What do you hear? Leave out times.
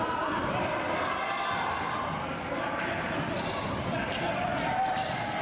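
Live sound of a basketball game in a large gym: a basketball bouncing on the hardwood court under indistinct voices of players and spectators, echoing in the hall.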